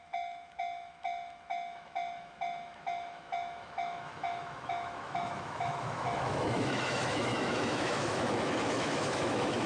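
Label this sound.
train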